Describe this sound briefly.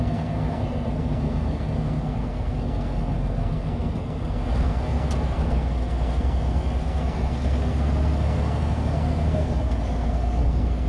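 Scania DC9 nine-litre five-cylinder diesel of a city bus, heard from inside the cabin. It is running lightly.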